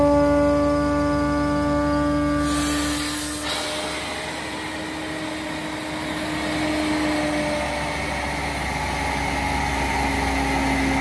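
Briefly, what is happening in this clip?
HydraMaster CDS 4.8 clutch-drive truckmount carpet-cleaning unit.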